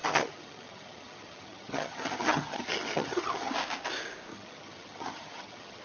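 Paper towel sheets rustling and crinkling as a calico kitten grabs, bites and kicks at a paper towel roll. A quick flurry comes right at the start, a longer run of crinkles follows from about one and a half seconds in for two to three seconds, and a faint rustle comes near the end.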